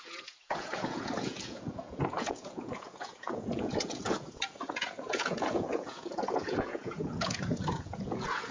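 Water splashing and sloshing irregularly, with many short sharp splashes and knocks.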